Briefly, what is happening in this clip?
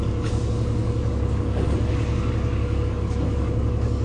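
City bus engine and drivetrain heard from inside the cabin.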